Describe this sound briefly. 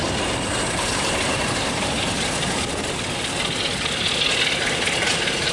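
Class 33 and Class 50 diesel locomotives working as their passenger train departs, engine noise mixed with the rumble of coach wheels on the rails.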